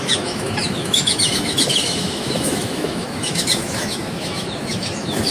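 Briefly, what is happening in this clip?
Bird chirping in several runs of short, quick high chirps with pauses between them.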